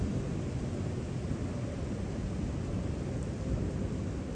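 Wind buffeting the microphone: a steady, dense low rumble with no distinct events.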